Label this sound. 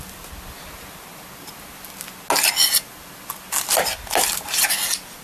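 bowl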